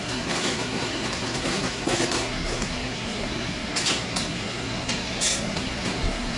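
Stainless-steel food mill (mouli) cranked by hand as cooked potatoes are pressed through it: irregular metallic clicks and scraping of the blade turning over the perforated disc, over a steady low hum.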